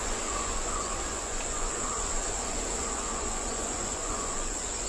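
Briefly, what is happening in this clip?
Tropical forest insect chorus: a steady high-pitched drone.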